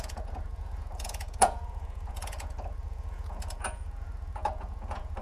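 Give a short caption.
Socket ratchet wrench clicking in short strokes as the nut on an Andersen No Sway hitch's chain tensioning bolt is tightened.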